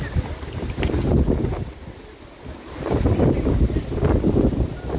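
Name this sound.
wind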